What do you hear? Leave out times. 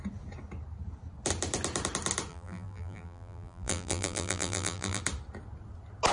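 Handheld glue-tab dent puller being cranked down: three bursts of rapid clicking as its knob is turned.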